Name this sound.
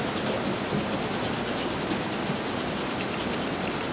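applicator rubbing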